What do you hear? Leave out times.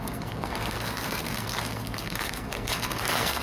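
Thin plastic courier mailer bag crinkling and rustling as it is handled and opened.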